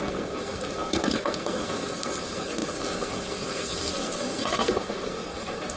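Tap water running and splashing into a stainless steel sink while a steel pot is scrubbed, with clanks of metal dishware, the loudest a cluster about four and a half seconds in. The water stops soon after.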